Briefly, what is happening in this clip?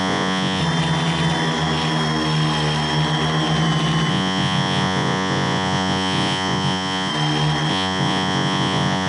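Electric multirotor (quadcopter) motors and propellers running steadily in flight.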